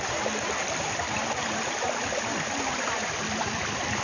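Shallow rocky stream running over stones: a steady rush of flowing water.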